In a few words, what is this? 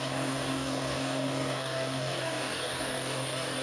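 truck engine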